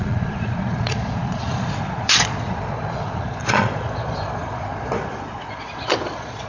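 Kindling wood cracking as it is broken up by hand, three sharp cracks with the first the loudest, and a few fainter clicks before them.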